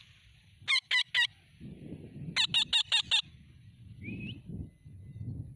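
Alexandrine parakeet giving loud, harsh screeching calls: three about a second in, then a quick run of about six around the middle.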